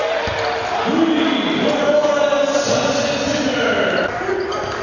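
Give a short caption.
Live basketball game sound in an echoing gymnasium: a ball dribbling on the hardwood court, with shouting from players and the crowd.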